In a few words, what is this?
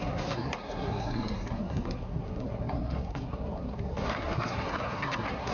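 pickup truck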